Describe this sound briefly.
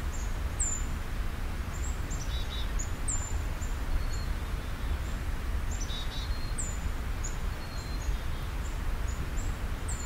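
Steady low background rumble with small birds chirping, short high-pitched chirps repeating irregularly.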